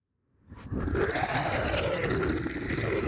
A zombie demonic sound. Support me by checking out my podcast: